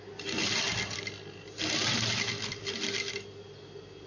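Sewing machine stitching in two short runs, the first about a second long and the second, a little louder, about a second and a half, with a brief stop between.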